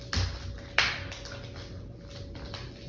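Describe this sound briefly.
Hands handling a stack of Yu-Gi-Oh! trading cards and their packaging: faint rustling with a few sharp clicks or snaps.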